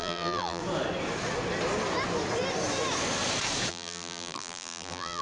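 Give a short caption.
Indistinct spectator chatter and exclamations, broken by several sharp knocks and clatters from small combat robots hitting each other and the arena walls.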